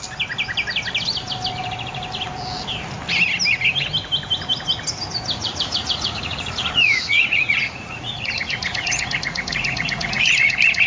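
Songbirds singing: rapid trills and quick runs of repeated high notes, loud and almost without pause.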